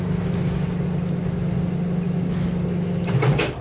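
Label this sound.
microwave oven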